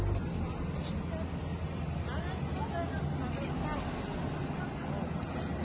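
Diesel engine of road-paving machinery running steadily, a low rumble, with faint voices in the background.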